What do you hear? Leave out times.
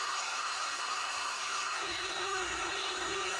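Dremel rotary tool spinning a small buffing pad against a small metal part, polishing it.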